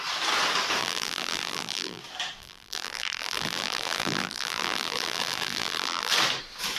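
Brown paper and newspaper wrapping rustling and crinkling as it is pulled open by hand, in irregular bursts, loudest about five and a half seconds in.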